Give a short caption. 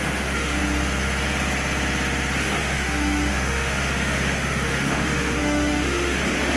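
Truck-mounted concrete pump running steadily while pumping concrete.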